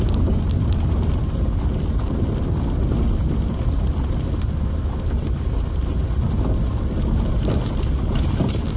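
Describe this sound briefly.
Car driving slowly on a gravel road, heard from inside the cabin: a steady low rumble of tyres and engine, with scattered clicks and ticks from loose stones under the wheels.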